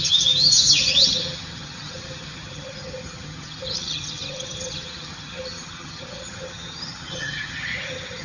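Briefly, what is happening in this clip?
Birds chirping in several short bursts of quick, high calls.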